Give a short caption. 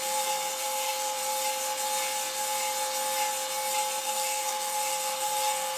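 Table saw blade cutting a square-shoulder tenon on a turned wooden part as a Tenonizer tenon cutter rotates the part against the blade: a steady sawing, rubbing sound with two steady tones.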